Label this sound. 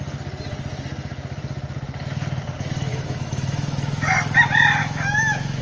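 motorcycle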